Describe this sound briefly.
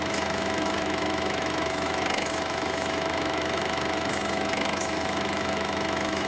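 8mm cine projector running: a steady mechanical whirr and clatter over a constant hum, with scattered faint ticks.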